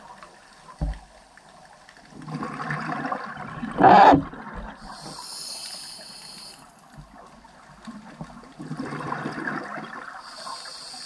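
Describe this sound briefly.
Scuba diver breathing through a regulator underwater.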